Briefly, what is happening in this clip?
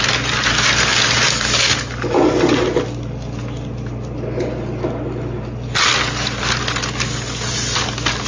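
Parchment paper crinkling and rustling in short crackles as it is handled and folded into a funnel.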